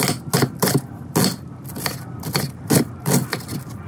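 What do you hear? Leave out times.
Kitchen knife dicing an onion on a wooden cutting board.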